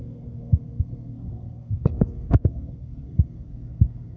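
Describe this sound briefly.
Irregular soft thumps and clicks of a phone's microphone being handled, over a low hum.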